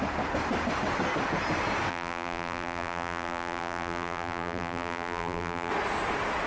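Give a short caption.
Electric passenger train running past: a steady rumble of wheels on rails.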